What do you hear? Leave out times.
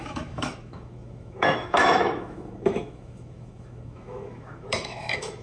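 Scattered knocks and clinks of a knife and a ceramic butter dish being set down on a wooden cutting board.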